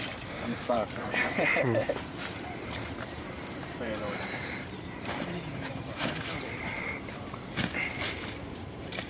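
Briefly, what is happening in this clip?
Water sloshing and splashing as a hooked fish is fought at the pond's surface, with short stretches of indistinct voices now and then.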